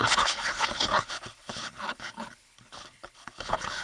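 Scratching and rubbing noise on a handheld camera's microphone as the camera is handled, in loud, irregular bursts that thin out near the end.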